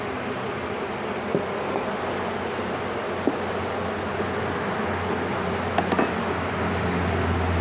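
Honey bees of a weak, queenless colony buzzing steadily around the opened hive, the hum growing a little louder in the second half. A few light clicks and knocks of wooden frames and the hive tool against the hive body.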